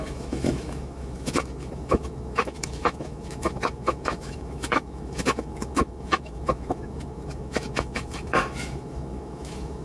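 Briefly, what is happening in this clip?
Chef's knife cutting pineapple into cubes on a wooden cutting board: irregular sharp knocks of the blade striking the board.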